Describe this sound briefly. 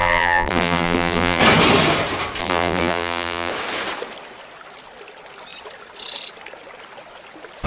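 Dubbed truck engine sound running steadily.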